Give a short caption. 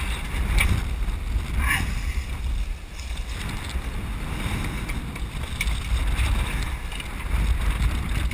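Wind buffeting the microphone at a sailboat's masthead: an uneven low rumble that swells and eases, with a few light clicks scattered through it.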